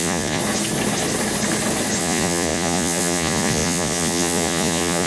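Steady faint hiss of steam escaping at a pressure canner's vent, with a low hum under it. The weighted gauge is not yet rattling: the canner is still building pressure toward 10 pounds.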